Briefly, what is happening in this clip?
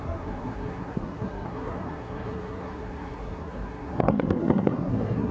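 Aerial firework shells bursting about 2.5 km away over a steady low background rumble.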